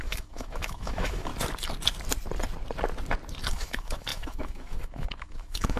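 Close-miked chewing and biting of fried red bean cloud bread, with a dense run of small clicks and mouth sounds.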